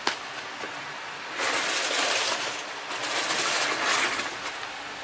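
A sharp click of small plastic toy parts, then two spells of rustling as a small plastic figure and its parts are handled, over a steady low hiss.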